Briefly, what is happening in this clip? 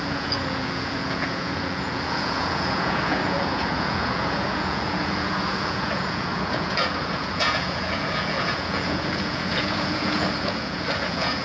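Hitachi 250 long-front demolition excavator's engine and hydraulics running steadily as its demolition grab tears at the top of a masonry wall. Now and then there are sharp knocks of concrete and debris breaking off and falling.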